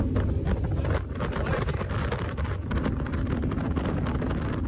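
Speedboat running underway: a steady low engine drone under rushing water, with heavy wind buffeting the microphone.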